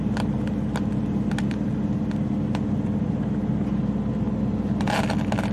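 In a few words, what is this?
engine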